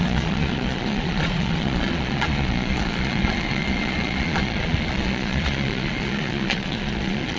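Wet city street ambience: a steady wash of traffic and rain noise with a low engine hum running under it. Three or four sharp ticks are scattered through it.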